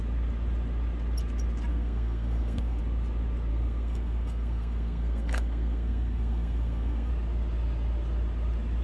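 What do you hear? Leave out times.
Semi truck's diesel engine idling with a steady low hum.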